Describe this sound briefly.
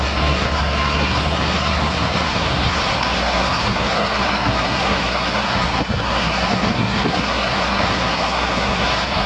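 The sprayer's Cat C7 diesel engine idling steadily.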